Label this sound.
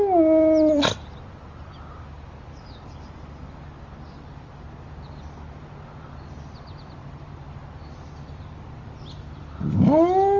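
dog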